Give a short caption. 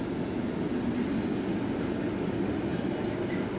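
Intermodal freight train of pocket wagons loaded with semitrailers passing close by, its wheels rolling steadily on the rails.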